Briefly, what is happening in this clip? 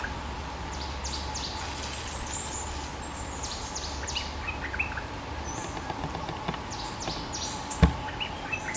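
Stripe-throated bulbul singing.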